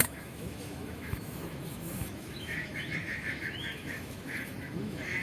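A bird calling in a quick run of short, high chirps, about four or five a second, starting about two and a half seconds in, with another burst near the end. Two sharp knocks come right at the start and are the loudest sounds.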